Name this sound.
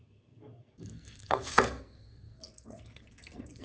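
pouring liquid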